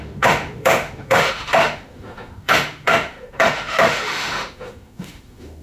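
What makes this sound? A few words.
knocking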